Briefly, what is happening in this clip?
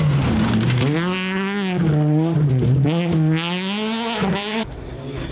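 Rally cars' engines revving hard and dropping away again and again through gear changes as the cars pass one after another on a gravel stage, with gravel spraying from the tyres and sharp cracks among the revs.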